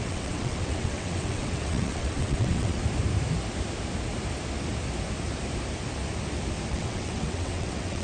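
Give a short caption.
Steady rushing of river water pouring over a low concrete dam spillway and churning through rocky rapids below it.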